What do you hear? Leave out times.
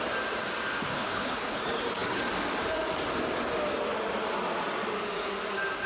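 1:10 scale Tamiya TT01E electric RC trucks racing.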